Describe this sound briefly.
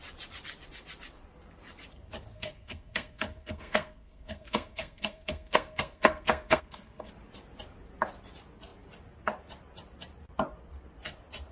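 Kitchen knife chopping on a wooden cutting board: a couple of knocks as tofu is sliced.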